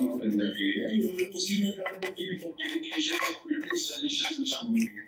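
Voices talking in the background, with occasional light taps and rubbing as hands press a sheet of dough flat in an aluminium baking tray.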